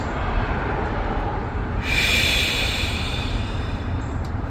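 A woman doing slow, paced yoga breathing. A soft breath through the nose comes first, then about two seconds in a louder exhale hisses out through pursed lips and fades away over about two seconds.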